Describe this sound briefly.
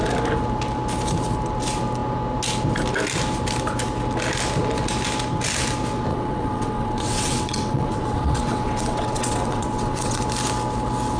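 Intermittent short scraping and rustling as a small pizza cutter wheel trims the edges of thin rolled cracker dough on parchment paper and the dough scraps are peeled away.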